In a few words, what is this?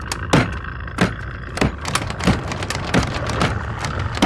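door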